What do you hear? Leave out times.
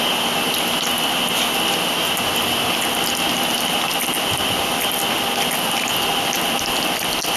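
A ragdoll cat crunching dry kibble topped with wet food: scattered short, crisp crunches.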